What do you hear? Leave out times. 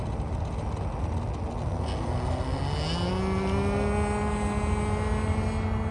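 The O.S. 15 LA two-stroke glow engine of a small balsa RC plane runs at a low idle.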